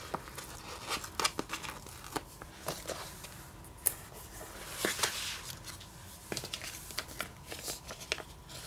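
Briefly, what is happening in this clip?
Paper handling at a craft table: sticker sheets and a paper notebook rustling and crinkling, stickers peeled off their backing and pressed onto the page. Irregular short crackles and taps.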